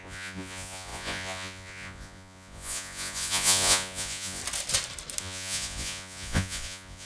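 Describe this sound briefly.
Diamond painting canvas with its clear plastic cover film crinkling and rustling as hands turn it over and smooth it flat to push out the creases, in irregular bursts, with a single knock a little before the last bursts.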